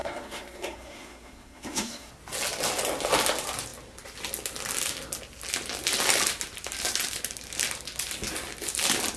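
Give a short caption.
Packaging being handled.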